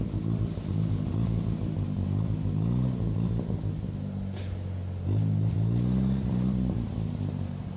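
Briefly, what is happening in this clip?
Austin Seven's small four-cylinder side-valve engine running, first on a steady note.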